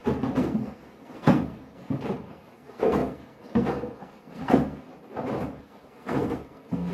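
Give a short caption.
Hoover front-loading washing machine tumbling a wet bath mat and mop.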